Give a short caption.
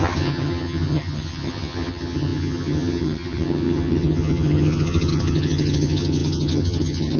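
Steady storm noise from typhoon footage.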